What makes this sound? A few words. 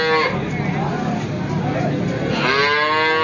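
calf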